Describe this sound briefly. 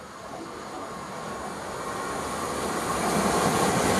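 Class 444 Desiro electric multiple unit passing through the station at speed.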